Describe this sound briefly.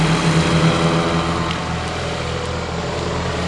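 Piston engines of several propeller-driven aerobatic biplanes droning overhead in formation.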